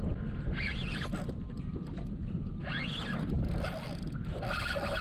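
Wind rumbling and buffeting on the microphone, with fainter, brief higher-pitched sounds now and then.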